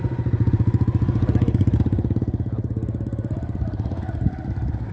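Small motorcycle engine running with a fast, even pulse while riding along a dirt track. It grows louder in the first couple of seconds under more throttle, then eases off a little. A single sharp knock comes about four and a half seconds in.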